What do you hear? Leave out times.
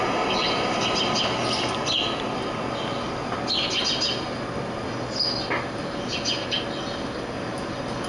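Small songbirds chirping and twittering in short repeated clusters, from a garden video played through a computer's speakers.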